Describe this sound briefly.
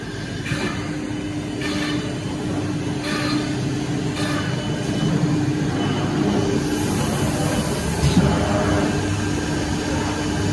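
Woodworking factory machinery running: a steady mechanical hum with a low tone.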